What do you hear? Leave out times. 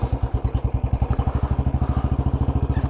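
Motorcycle engine running while the bike is ridden, a fast, even train of low exhaust pulses.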